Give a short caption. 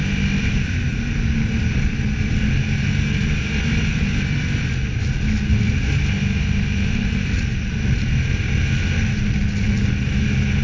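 Snowmobile engine running steadily at riding speed, its pitch rising and falling slightly with the throttle.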